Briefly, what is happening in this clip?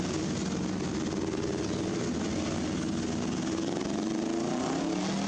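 Crowded traffic crossing a railway level crossing, mostly motorcycle and scooter engines, with cars among them, running steadily.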